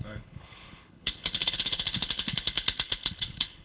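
Tabletop prize wheel spun by hand, its pointer flapper clicking rapidly against the rim pegs; the clicks start about a second in, slow steadily as the wheel winds down, and stop shortly before the end.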